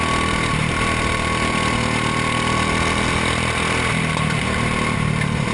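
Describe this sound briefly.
Go-kart engine heard onboard, running hard through a race.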